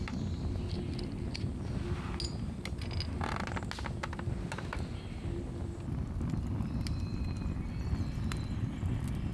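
Wood fire crackling in an open fire grate: irregular sharp pops and snaps over a steady low rumble of burning logs.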